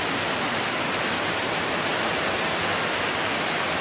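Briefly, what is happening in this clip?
Heavy rain pouring down in a steady, loud rush, falling onto a stony dirt street running with water.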